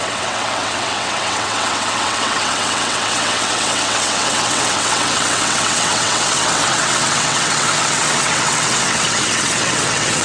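A 600 mm narrow-gauge train running, heard from on board: a steady low engine drone under a loud, even rushing noise.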